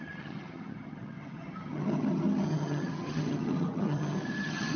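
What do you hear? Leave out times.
A Bombardier Talent diesel railcar arriving.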